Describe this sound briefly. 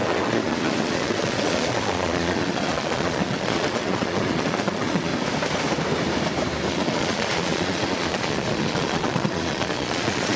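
Freight cars of a CSX train rolling past close by: a steady rumble of steel wheels on the rails with a running clickety-clack as the trucks pass over the rail joints.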